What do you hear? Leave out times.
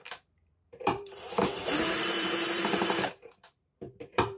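Power drill-driver undoing screws, run in four short bursts with brief pauses between them.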